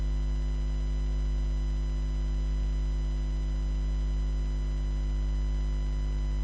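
Steady electrical hum with many evenly spaced overtones and nothing else heard: mains hum in the audio.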